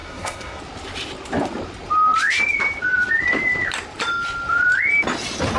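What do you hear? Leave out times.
Light clinks and knocks of square steel tubing and magnetic welding clamps being set on a concrete floor.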